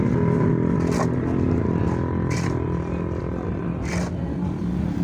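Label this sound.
shovel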